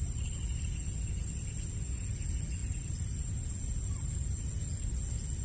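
Wind rumbling on the microphone in a steady low buffeting, with a thin, steady high-pitched whine above it.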